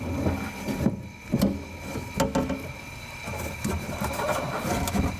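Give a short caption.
Replacement rear door window glass being worked by hand down into a 1998 Ford Contour's door, scraping and knocking against the door frame and channels.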